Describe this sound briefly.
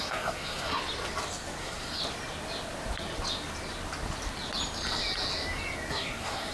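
A Jack Russell terrier scuffling a basketball around on concrete.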